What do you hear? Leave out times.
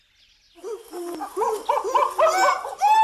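Water splashing and churning as two elephants wrestle in a river.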